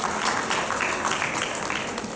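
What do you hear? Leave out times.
Audience applauding in a hall. The clapping is dense for most of the time.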